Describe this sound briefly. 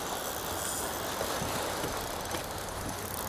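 Steady wind and water noise on an open boat on choppy water, with a constant low rush and no distinct strokes.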